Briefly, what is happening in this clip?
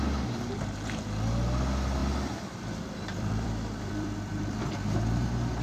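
JCB 3DX backhoe loader's diesel engine running and revving up and down again and again as the machine drives and pushes dirt with its front bucket, with a few sharp knocks from stones or the bucket.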